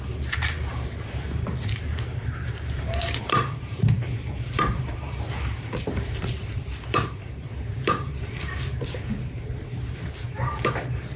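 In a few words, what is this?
knife chopping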